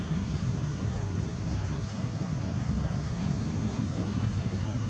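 Steady low rumbling background noise, even throughout, with no distinct calls or knocks standing out.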